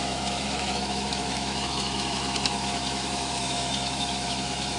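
Kubota mini tractor's diesel engine running steadily while driving a rear rotavator that tills the soil, with a steady whine over the engine note.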